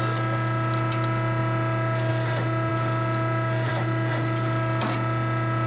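Steady electric hum of a muffler shop's hydraulic pipe-expander machine running idle, with a few light metal knocks as a steel exhaust pipe is fitted over its expander head.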